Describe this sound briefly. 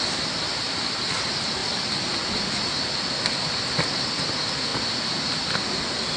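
Forest insects buzzing steadily at a high pitch over an even hiss of outdoor ambience.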